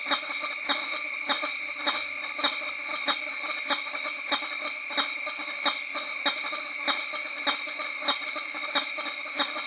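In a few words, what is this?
fruit bat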